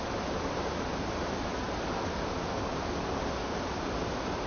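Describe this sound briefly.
Steady rush of a clear mountain river pouring over a low weir into shallow rapids.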